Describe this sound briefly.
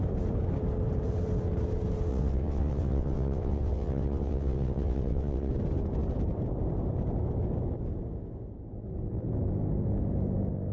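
Motorcycle engine running hard at high speed, heard from on the bike with wind rush over it, its pitch rising and falling gently with the throttle.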